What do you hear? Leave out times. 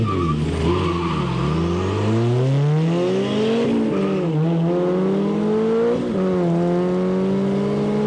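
Turbocharged Acura Integra B18A1 four-cylinder heard from the cabin, pulling hard at full throttle. The engine pitch climbs through the gears.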